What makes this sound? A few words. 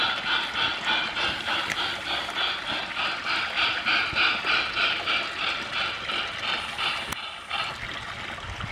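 model train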